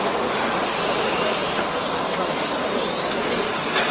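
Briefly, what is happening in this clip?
Electric RC touring cars' 17.5-turn brushless motors whining around the track, many high whines rising and falling in pitch as the cars accelerate and brake, over a steady background noise with a thin steady tone.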